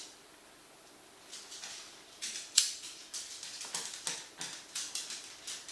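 Small handling clicks and rustles from hands working wires and a lit lighter, with one sharp click about three seconds in.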